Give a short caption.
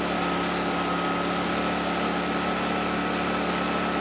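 Fuji Micro 5200i generator's small petrol engine running steadily.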